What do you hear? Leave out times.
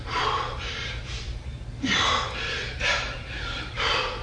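A man breathing hard from exertion mid-workout.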